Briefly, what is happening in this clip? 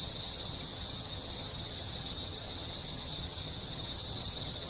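Night insect chorus: crickets and other singing insects trilling steadily at a high pitch.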